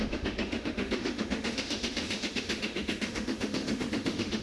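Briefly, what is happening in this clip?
Model goods train hauled by a steam locomotive. First comes a steady steam hiss.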